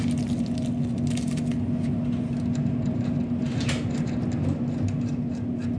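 Small metal clicks and scrapes of the last wheel-bearing nut being turned by hand onto the spindle of a Willys CJ2A front hub, with one sharper click about three and a half seconds in. A steady electrical hum sits underneath.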